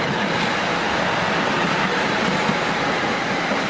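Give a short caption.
Metro-North electric multiple-unit commuter train passing close by at speed: a steady loud rush of wheels on rail with some clickety-clack over the joints.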